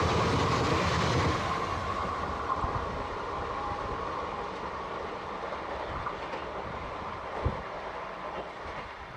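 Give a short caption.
Passenger coaches of an Indian Railways express train rushing past at speed.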